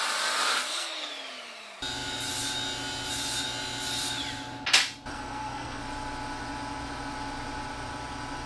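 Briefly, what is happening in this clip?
An angle grinder cutting metal.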